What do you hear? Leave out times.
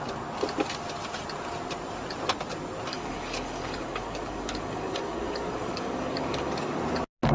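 Road and wind noise inside a fast-moving car, fading quieter.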